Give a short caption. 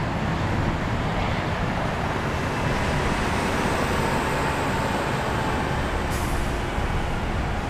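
Boeing 767-300ER's twin turbofan engines as the jet flies past on final approach and lands: a steady jet roar with a thin high fan whine.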